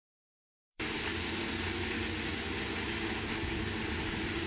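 A pack of motocross bikes running together at high revs at the start of a race, a loud, steady mass of engine noise. It cuts in abruptly about half a second in.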